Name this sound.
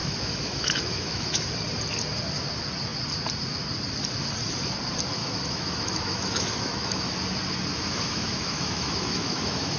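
wind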